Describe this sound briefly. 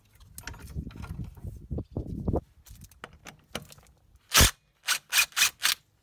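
Socket ratchet clicking in short strokes as a brake caliper bolt is turned out.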